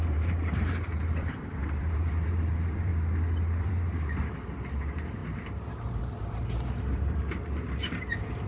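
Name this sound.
heavy machinery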